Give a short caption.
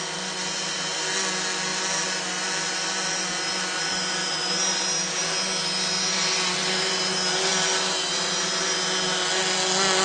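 Yuneec six-rotor drone hovering, its electric motors and propellers making a steady buzzing hum.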